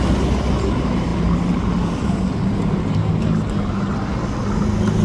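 City street traffic with a road vehicle's engine running close by. Its low hum grows louder near the end.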